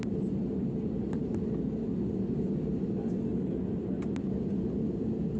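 Steady low cabin rumble of an Air Arabia Airbus A320-family jet taxiing on the ground with its engines running, heard from inside the passenger cabin. Two sharp clicks come about a third of half a second in and again about four seconds in.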